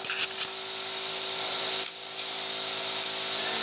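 Gas stove burner being lit: a quick run of igniter clicks just after the start and a single click about two seconds in, over a steady hiss and hum that slowly grows louder.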